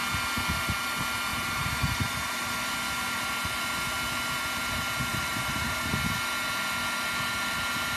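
Handheld heat gun running, blowing steadily with a fan whir and a thin steady whine, with irregular low rumbles and bumps coming and going.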